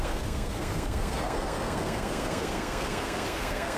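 Surf washing on a beach, a steady rushing noise, with wind rumbling on the microphone.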